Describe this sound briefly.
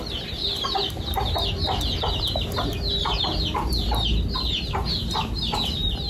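A young macaque grooming a man's hair: soft clicks and rustles of its fingers picking through the hair close to the microphone.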